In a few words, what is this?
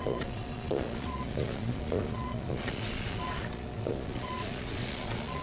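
patient monitor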